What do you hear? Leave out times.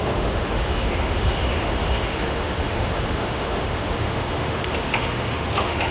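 Outdoor ambience.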